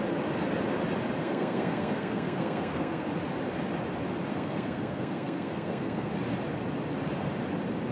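Union Pacific freight train rolling past, a steady, even rush of rumbling noise that eases off slightly over the second half.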